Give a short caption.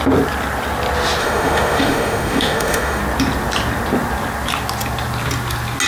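Eating sounds: plastic forks scraping and tapping in takeout containers, with chewing. Small ticks throughout.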